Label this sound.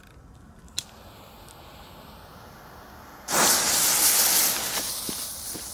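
firecracker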